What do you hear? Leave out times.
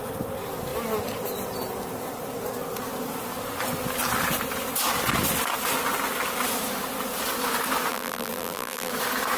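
Many honey bees buzzing in a steady drone around their nest.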